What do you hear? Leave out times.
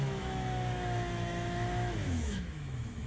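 A turbocharged Toyota 2JZ inline-six in a drag-racing Celica revs up and is held at high revs during the burnout.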